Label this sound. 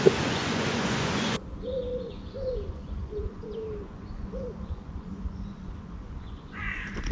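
bird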